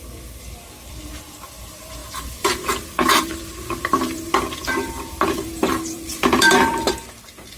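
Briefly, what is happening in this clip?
Steel spoon stirring and scraping frying onions in an aluminium pot.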